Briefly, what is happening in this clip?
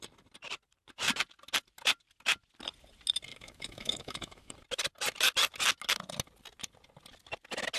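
Sharp metallic clicks and clinks of steel cover plates and socket-head screws being handled and fitted, coming at irregular spacing and sometimes in quick clusters.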